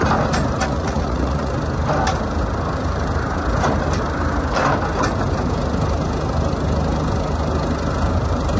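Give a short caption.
Case 580C loader backhoe's engine idling steadily, with a few short knocks and clanks.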